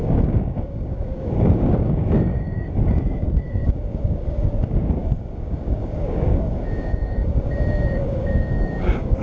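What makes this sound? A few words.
variometer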